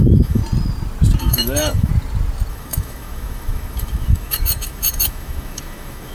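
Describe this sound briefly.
Steel wheelie-bar parts and their bolts and spacers clinking and rattling against each other as they are handled and fitted together, in several short bursts of sharp clinks.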